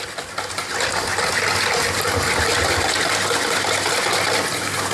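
Crepe batter being beaten by hand in a bowl while flour is worked in a little at a time to avoid lumps. A utensil clicks and scrapes against the bowl in a fast, steady, even rhythm that picks up about a second in.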